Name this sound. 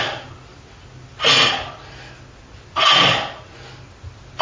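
breathing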